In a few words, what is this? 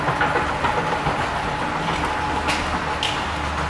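escalator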